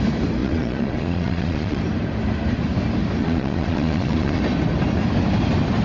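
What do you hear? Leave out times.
A manifest freight train's cars rolling past close by: a steady rumble of steel wheels on rail.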